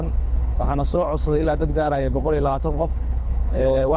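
A man's voice speaking steadily into a microphone, over a steady low hum.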